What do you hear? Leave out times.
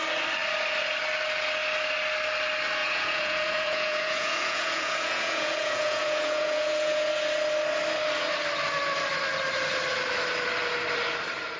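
Peterson ASM swingblade sawmill's circular blade running through a log, a steady whining saw note.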